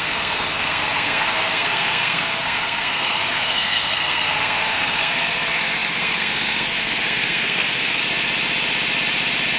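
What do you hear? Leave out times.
Sawmill bandsaw ripping a teak log lengthwise into boards: a steady, loud rasping of the blade cutting through the wood over the machine's running.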